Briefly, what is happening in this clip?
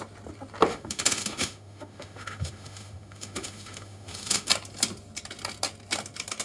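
Two pet ferrets playing and tumbling: an uneven run of clicks, taps and patter from their claws and bodies on carpet, sisal scratching mats and plastic, with louder clusters here and there.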